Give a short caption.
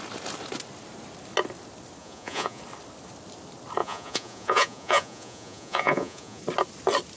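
Knife slicing a sweet pepper on a wooden cutting board.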